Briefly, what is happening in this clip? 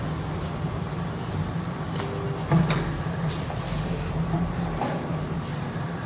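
Work sounds at a manual carousel screen printing press: scattered knocks and clatter of the press and shirts being handled over a steady low hum.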